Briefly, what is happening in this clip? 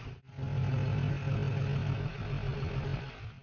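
John Deere tractor's diesel engine running steadily while driving, heard from on board.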